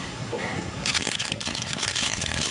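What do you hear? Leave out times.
Crinkling of a plastic-foil potato chip bag being handled close to the microphone.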